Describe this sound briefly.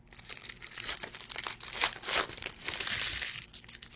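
Baseball card pack wrappers crinkling as they are torn open by hand, with cards riffled and flipped through.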